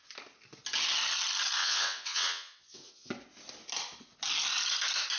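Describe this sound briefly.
Clear packing tape being pulled off a handheld tape gun and run over a cardboard box.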